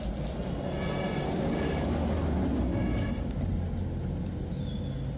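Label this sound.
vehicle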